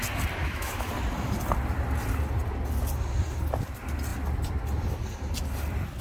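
Outdoor traffic noise, a steady low rumble and hiss of cars on the road, with scattered short clicks and scuffs of someone walking.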